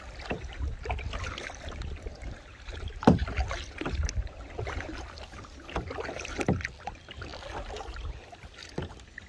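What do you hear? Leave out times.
Kayak paddling: the paddle blades dip and wash through the water in repeated strokes, with a few sharp knocks.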